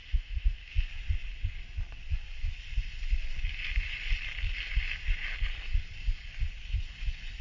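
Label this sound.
wind noise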